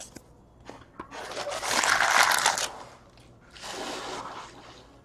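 Crinkling rustle of a trading-card pack's wrapper being handled, in two stretches: a longer one about one and a half seconds in and a shorter, fainter one about three and a half seconds in.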